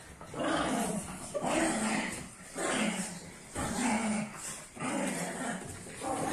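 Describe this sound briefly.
A Shih Tzu and a French bulldog growling and giving short barks at each other in quick bursts as they tussle.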